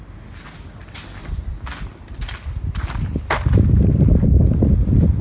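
Footsteps on plastic tarp sheeting, about two steps a second, starting about a second in. Wind buffets the microphone with a loud low rumble over the second half.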